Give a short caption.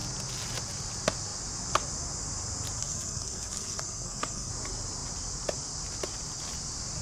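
Steady high-pitched drone of insects, broken by sharp, irregularly spaced knocks of a knife chopping into palmyra palm fruit, about seven in all.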